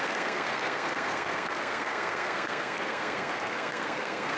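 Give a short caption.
A crowd applauding.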